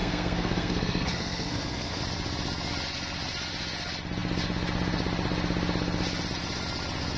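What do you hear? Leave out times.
Large circular saw blade, belt-driven by a stationary single-cylinder diesel engine, ripping a plank of wadang timber into rafter stock. The steady engine drone runs under a high saw whine, and the sound dips briefly a few times.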